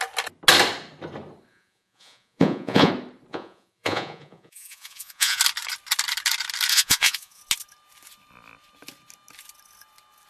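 Hand pop-rivet tool being squeezed to set steel pop rivets in the hinge of steel tongs: separate metal clacks and rattles as the handles work, with a few sharp snaps about seven seconds in.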